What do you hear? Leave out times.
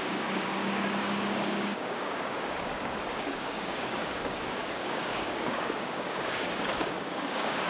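Outboard engines of center-console boats running hard through choppy inlet water, with surf splashing and wind buffeting the microphone.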